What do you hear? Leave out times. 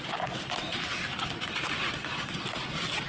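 Dry sand-cement balls being crushed and crumbled in a tub: irregular gritty crunches and crackles.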